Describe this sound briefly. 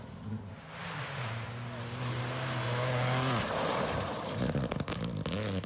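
Rally cars passing one after another at full throttle, each engine revving up and down through the gears and loudest as it goes by, about six passes in all.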